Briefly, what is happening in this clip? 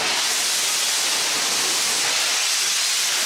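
JNR Class C11 steam tank locomotive pulling away.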